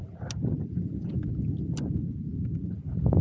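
Wind rumbling on the microphone over choppy lake water lapping at a kayak hull, with two sharp clicks a second and a half apart.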